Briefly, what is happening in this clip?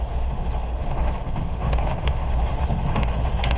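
Ford Fiesta 1.2's four-cylinder petrol engine running hard under racing load, heard from inside the cabin, over a steady low rumble from the rough dirt track, with scattered sharp ticks.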